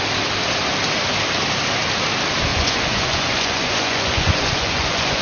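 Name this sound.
rain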